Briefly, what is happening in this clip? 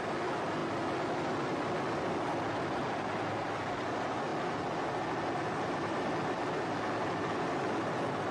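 Helicopter engine and rotor noise, loud and steady, with no break.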